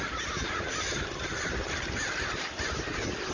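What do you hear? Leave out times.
A flock of crows calling, many caws overlapping, over a steady rumble of wind and bike tyres on a dirt trail.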